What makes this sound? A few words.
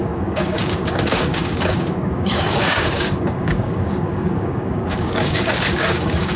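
aluminium foil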